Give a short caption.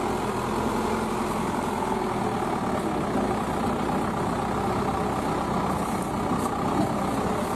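Heavy-vehicle engine sounds laid over toy models, switching abruptly several times. An engine runs.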